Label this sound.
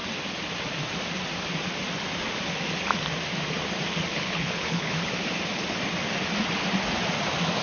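waterfall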